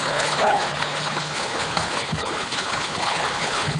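Voices of several people talking and calling out, loudest in the first second, over a steady rush of flowing creek water.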